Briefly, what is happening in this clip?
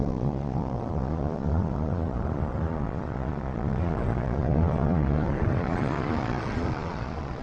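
Ocean surf breaking on a sandy beach, a rushing noise that swells and fades several times as waves come in, with wind buffeting the microphone.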